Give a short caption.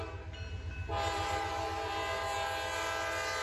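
Norfolk Southern diesel freight locomotive blowing its multi-note air horn for a grade crossing.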